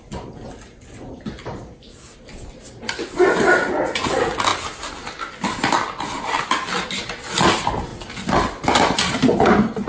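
A plastic basket clattering, knocking and scraping on a tile floor as a puppy grabs it in its mouth and carries it, starting about three and a half seconds in, with the puppy's voice mixed in.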